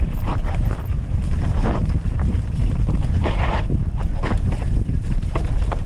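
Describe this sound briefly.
Wind buffeting the microphone of a camera on a moving mountain bike, over the tyres rolling and the bike rattling on a rough dirt singletrack descent, with scattered clicks and knocks from stones and bumps.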